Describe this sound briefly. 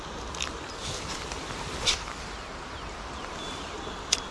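Steady hiss of rain falling on a flowing river.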